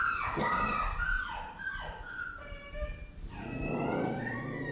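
Recording of dogs crying, played through a laptop speaker: several high, wavering whines and howls that slide up and down in pitch and overlap.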